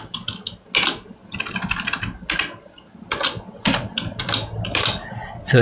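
Computer keyboard being typed on: irregular runs of keystroke clicks with short gaps between them.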